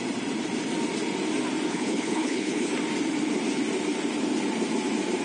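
Electric commuter train crossing a rail bridge: a steady rumble of wheels on the rails, with a faint steady whine.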